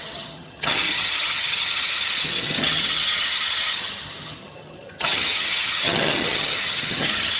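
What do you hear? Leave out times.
Pneumatic chisel mortiser cycling on compressed air.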